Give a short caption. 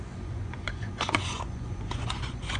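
Light clicks and rustles of a glass nail polish bottle being handled and set down on a stamping mat, in a few quick clusters over a faint steady hum.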